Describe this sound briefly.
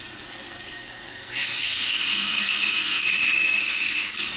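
Pegas scroll saw running steadily, its blade cutting wood in five separate passes: each cut is a loud, high rasp.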